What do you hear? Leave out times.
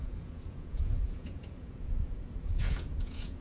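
Scattered sharp metal clicks and taps as a ground strap and its fastener are worked onto the underside of a Jeep TJ's steel hood.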